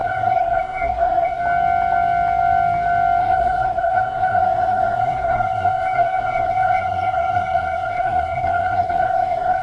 大肚合興宮, Dadu Dist., Taichung City - In front of the temple square
near the railroad crossing, Bird call, Traffic sound, The train passes by, In front of the temple square
Zoom H2n MS+ XY
Taichung City, Taiwan